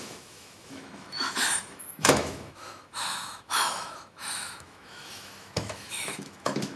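A wooden door shuts with one sharp thud about two seconds in, followed by a woman's audible breathing and a smaller click near the end.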